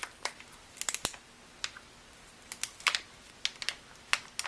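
Plastic snack bag crackling under a ballpoint pen as it draws on the bag: quiet, irregular clicks and crackles.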